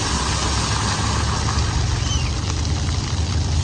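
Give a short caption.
Water rushing and splashing at a splash pad as the tipping bucket empties over its canopy and the floor jets spray: a steady hiss with a low rumble underneath.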